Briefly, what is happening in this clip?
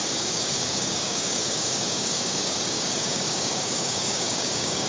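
Cicadas calling.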